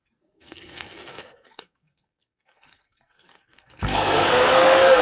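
A mini electric balloon inflator (Cool Air Dual Pro) switches on about four seconds in and runs with a loud rush of air over a motor hum, blowing air into a 20-inch gold Qualatex Starpoint foil balloon. Before it starts there is only faint rustling, about a second in.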